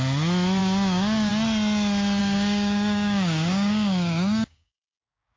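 Chainsaw running at full throttle, its engine note dipping briefly several times as the chain takes load in the cut. It cuts off suddenly near the end.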